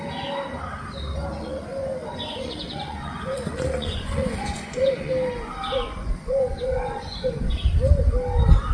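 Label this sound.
animal call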